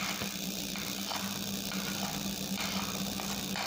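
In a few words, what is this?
paintbrush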